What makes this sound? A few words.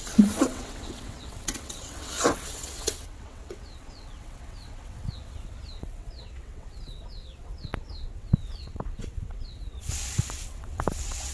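cooking pan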